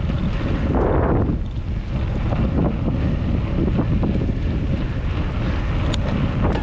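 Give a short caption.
Wind buffeting the microphone of a handlebar-mounted GoPro Hero 8 while a mountain bike is ridden, with a steady low rumble and frequent small knocks and rattles from the bike and mount jolting over the trail.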